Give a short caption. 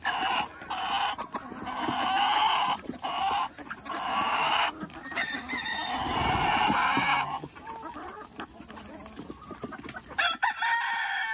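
A flock of chickens clucking and squawking as they crowd in to peck at an apple held out by hand, with sharp taps of beaks striking the fruit among the calls.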